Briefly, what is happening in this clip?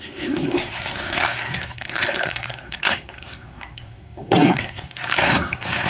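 Clear plastic accessory bags crinkling and rustling in the hands as they are handled and opened.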